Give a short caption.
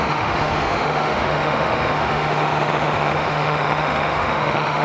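RC model airplane's motor and propeller droning steadily, heard from a camera on board with wind rushing past.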